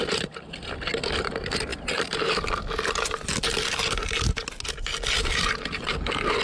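Metal rod scraping and knocking against rock as it is worked into a crab hole: a run of irregular scrapes and clicks.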